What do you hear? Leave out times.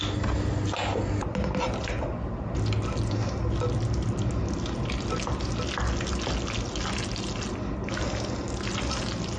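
A spoon stirring a vegetable and pasta salad in a glass bowl, with several sharp clinks of the spoon and other utensils against the glass.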